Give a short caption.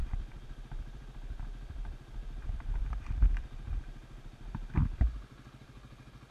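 Yamaha WR250R's single-cylinder engine running as the dirt bike rides a gravel trail, with surges of throttle.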